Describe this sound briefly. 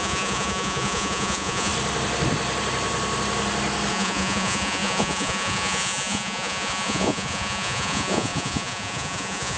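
Fire engines running steadily at a burning building: a continuous mechanical drone with steady whining tones, typical of truck engines and pumps working at a fire scene.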